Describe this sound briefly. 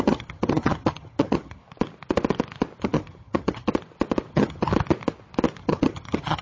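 Professional closing fireworks display.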